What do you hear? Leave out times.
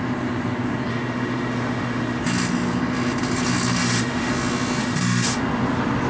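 Danby microwave oven running with a steady hum while the metal pan scrubber inside sparks and arcs in bursts.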